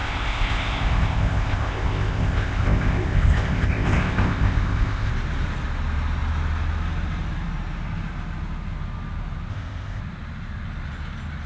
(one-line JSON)
{"title": "Mariánské Radčice, Tschechische Republik - Abandoned Fountain", "date": "2015-09-12 15:00:00", "description": "Abandoned fountain of the now devastated(due to brown coal excavation) village Libkovice. Trucks passing by transporting overburdon from the opencast mine.", "latitude": "50.58", "longitude": "13.68", "altitude": "252", "timezone": "Europe/Prague"}